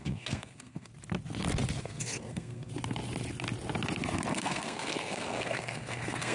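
Printed plastic bag of cat food crinkling and crackling as it is handled, getting denser and louder about two and a half seconds in.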